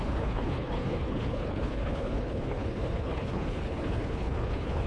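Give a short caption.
Heavy wind rush over a helmet-mounted camera at highway speed, around 80 mph. Under it runs the steady drone of a Yamaha MT-07's parallel-twin engine cruising in sixth gear, its pitch shifting slightly with the throttle.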